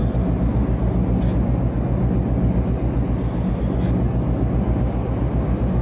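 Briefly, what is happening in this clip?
Deep, steady drone of a large cargo ship's engines and machinery, heard on deck, with a fast, even throb.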